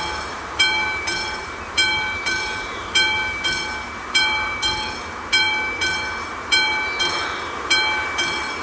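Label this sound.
crossing bell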